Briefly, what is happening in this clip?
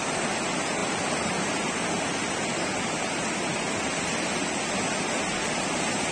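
Fast mountain stream rushing over rocks and boulders: a steady, unbroken roar of white water.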